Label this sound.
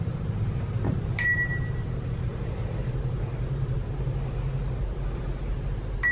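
clink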